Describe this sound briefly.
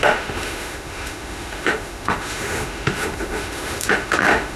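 Paper and cardstock pages being handled and shifted into place on a craft mat: soft rustling with scattered light taps and clicks.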